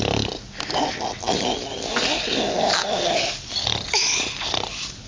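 A man making playful growling noises at a baby, in rough, breathy bursts with short breaks.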